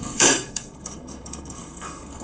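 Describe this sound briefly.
A few sharp clicks and knocks of small hard objects.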